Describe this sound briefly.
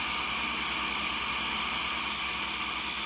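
Cincinnati No. 2 tool and cutter grinder running steadily as a brazed carbide tool is ground by hand against its diamond wheel, to grind a chip out of the tool's top.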